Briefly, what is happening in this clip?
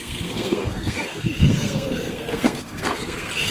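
Radio-controlled Tamiya Clod Buster-style monster trucks racing on a dirt track: their electric motors and gears whine, rising and falling with the throttle, with scattered knocks and clatter as the trucks bounce over the jumps.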